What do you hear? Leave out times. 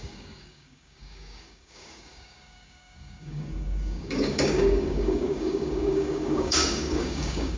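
A passenger lift arriving at the landing.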